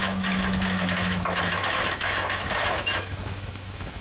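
Hand-cranked geared winch clattering: rapid runs of metal clicks from its gears and ratchet, in several spurts, stopping a little after three seconds in.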